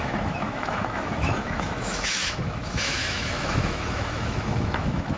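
Heavy tractor-trailer truck's diesel engine running at low speed as it creeps around a tight bend, with a loud hiss of air brakes about two seconds in, followed by a softer hiss.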